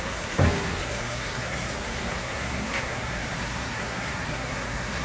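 Truck engine idling, a steady low hum, with one sharp knock about a second in and a faint click near the middle.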